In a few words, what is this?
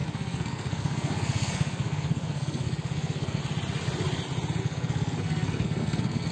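motorcycle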